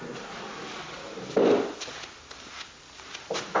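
A single sharp knock about one and a half seconds in, over quiet room noise.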